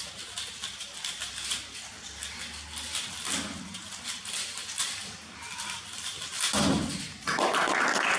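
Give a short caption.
Rapid plastic clicking of a 3x3 speedcube being turned during a solve.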